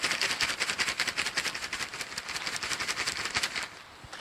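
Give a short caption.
Fine hickory wood chips poured from a bag into a cast iron skillet.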